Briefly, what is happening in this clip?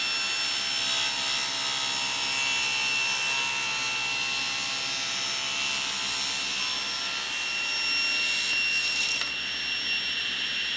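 Table saw running and ripping a taper along a mahogany table leg held in a tapering jig: a steady motor and blade whine.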